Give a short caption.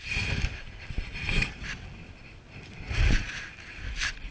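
Irregular scraping, knocking and splashing as a fish is handled and unhooked in a landing net in shallow water, with rubbing close to the camera's microphone.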